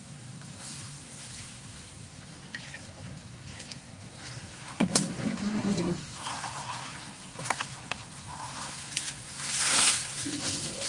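Water trickling and splashing as a net fish trap is hauled by hand out of a canal, with scattered small knocks and one louder, short splash about nine seconds in.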